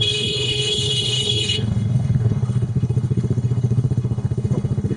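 Motorcycle engine running steadily while riding, with a horn blaring in one held honk for about two seconds at the start.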